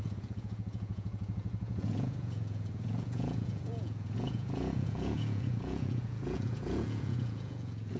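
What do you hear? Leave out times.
A four-wheeler's (ATV's) engine running with a steady low drone, rising and falling a little with the throttle, with a few clunks, while the quad sits stuck in a mud rut.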